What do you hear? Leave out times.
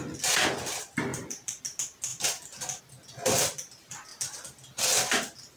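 Batter-filled metal cake pans being shaken and knocked on the counter to level the batter.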